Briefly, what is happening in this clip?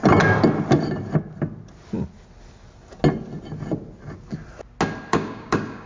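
Rear brake rotor being pushed and worked onto the hub over new parking brake shoes: metal clunks and a scraping stretch as it binds on the shoes.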